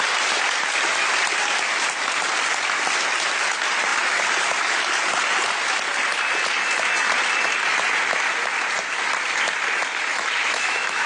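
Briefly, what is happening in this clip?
A large audience applauding: steady, loud clapping from many hands at once.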